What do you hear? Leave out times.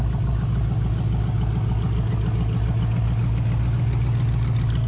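A car engine running steadily at idle, with an even low-pitched rumble.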